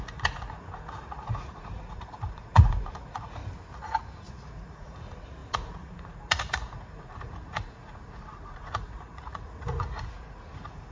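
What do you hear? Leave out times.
Irregular small clicks and taps of small metal posts and screws being handled and fitted into a clear plastic radio box.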